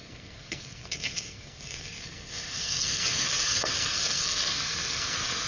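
Water poured from a jug into a hot pot over a campfire, hissing and sizzling as it hits the hot pan from about two and a half seconds in. A few light clicks early on and one sharp click a little after the middle.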